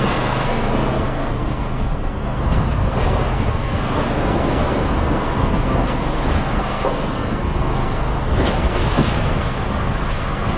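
Boat at sea: a steady engine drone, with wind buffeting the microphone and sea water washing against the hull.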